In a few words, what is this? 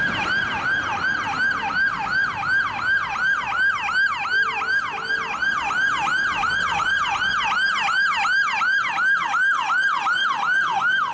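fire engine siren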